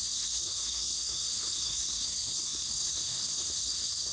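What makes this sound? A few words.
insects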